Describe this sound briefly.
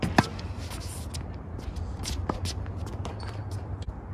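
Tennis balls being struck with a Babolat Pure Aero VS racket and bouncing on a hard court, heard as a series of sharp knocks.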